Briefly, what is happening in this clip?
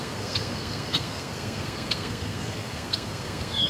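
Birds chirping: many short, high calls, several with a quick downward hook, scattered over a steady background hiss.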